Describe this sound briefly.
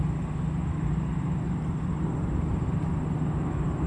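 Towboat's diesel engines droning steadily as it pushes a loaded sand barge, with a low hum.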